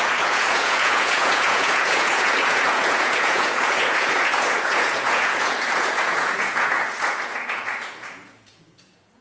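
Audience applauding, with dense steady clapping that fades out from about seven and a half seconds in.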